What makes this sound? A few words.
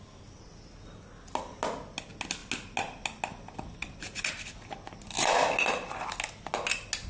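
toy cutting fruit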